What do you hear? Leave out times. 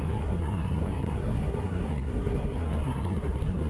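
Steady low rumble of wind and ride vibration on a camera moving along a paved trail, with a faint steady hum underneath.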